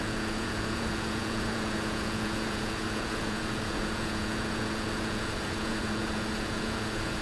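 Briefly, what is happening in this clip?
Model Tiger Moth biplane's motor and propeller heard from on board in flight: a steady drone with a thin high whine over a rushing noise.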